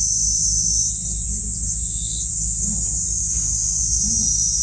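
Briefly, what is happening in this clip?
A steady, high-pitched insect drone, such as a chorus of cicadas or crickets, in a garden.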